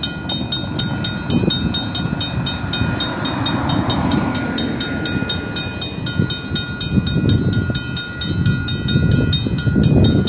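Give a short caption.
Safetran mechanical crossing bells ringing with rapid, even strikes.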